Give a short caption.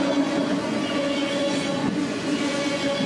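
CSX freight locomotive's horn sounding four blasts, long, long, short, long, the standard grade-crossing signal.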